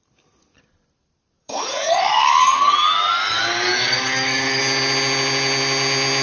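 Brushless electric motor of an RC plane's motor pod, running without its propeller: about one and a half seconds in it starts and spools up with a rising whine, then holds a steady high whine with many overtones. It runs with quite a bit of vibration, which the owner takes for a loose or worn bearing.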